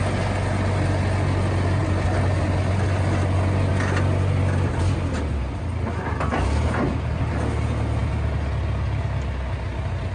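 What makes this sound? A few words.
tractor engine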